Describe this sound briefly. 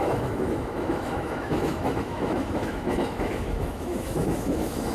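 Inside a commuter train car standing at a station with its doors open: a steady low hum with scattered knocks and clatter.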